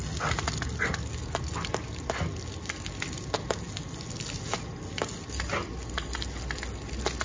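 Garden-hose water stream spattering onto a wet dog's coat and the muddy grass, a steady hiss broken by frequent small splashes and clicks as the dog snaps and laps at the stream.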